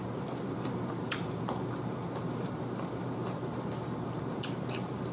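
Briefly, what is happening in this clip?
Raw cucumber slices being chewed with the mouth closed, with wooden chopsticks picking slices off the plate: sparse, irregular sharp clicks and crunches over a steady low hum.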